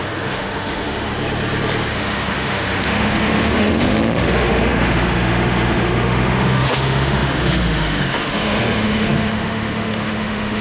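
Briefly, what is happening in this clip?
4x4 engine running at low speed on a rutted mud track, revving up and falling back a few times.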